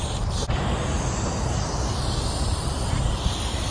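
Aerosol spray can hissing as black paint is sprayed onto a freight car, with a brief break about half a second in, over a steady low rumble.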